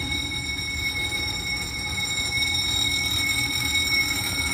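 Apartment building's medical call bell sounding a steady high-pitched tone over a low hum, signalling a resident's call for medical help.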